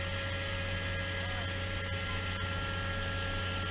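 Engine of an amphibious duck tour vehicle running steadily while it cruises on the water: a constant low drone with a faint steady high whine, over the churn of its wake.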